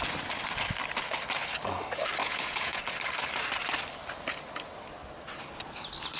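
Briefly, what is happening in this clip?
Powdered soup being tipped from a crinkling paper sachet into a metal pot of hot water, a dense run of rustles and small clicks.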